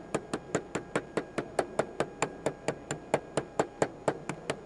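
Candied peanuts being crushed by pounding them on the table with a spoon: a fast, even run of knocks, about five a second, stopping just before the end.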